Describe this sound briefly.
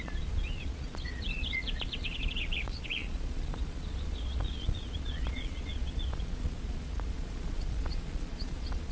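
Songbirds singing in repeated phrases of fast trills and chirps, over a low steady rumble.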